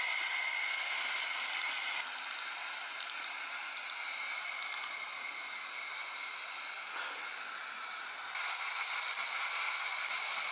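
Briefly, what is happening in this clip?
Steady steam hiss from a coal-fired model locomotive's vertical boiler while it raises steam, most of it from the steam blower drawing the fire.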